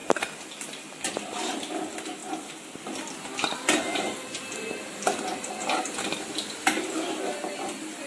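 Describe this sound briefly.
Sharp clinks and taps of a utensil against a frying pan and plate as pieces of fried chicken are lifted out and set down, about ten in all, spread irregularly.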